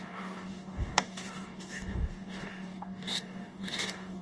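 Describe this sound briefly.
A number 9 carving gouge, about 10 mm wide, paring chips from a hand-held wood carving: a series of short scraping cuts.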